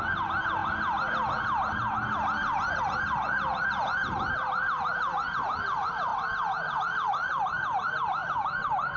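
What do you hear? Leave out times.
Fire truck siren in a slow wail.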